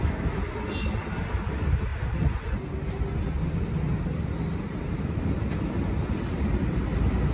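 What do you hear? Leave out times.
Steady low rumble of roadside traffic and street noise.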